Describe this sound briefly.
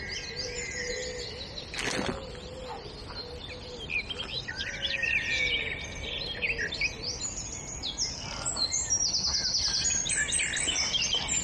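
Songbirds singing: a mix of chirps and warbled phrases.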